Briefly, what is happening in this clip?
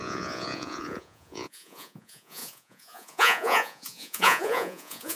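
A pig calling from a backyard pen.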